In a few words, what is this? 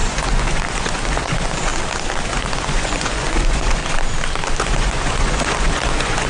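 rain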